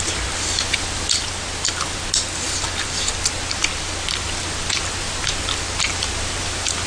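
Close-miked chewing of chewy tteokbokki rice cakes: scattered wet mouth clicks and smacks, about one or two a second, over a low steady hum. A short breathy hiss comes near the end.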